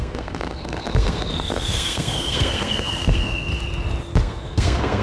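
Fireworks bursting over a steady crackle, with five deep booms at uneven intervals. A long high whistle falls slowly in pitch through the middle.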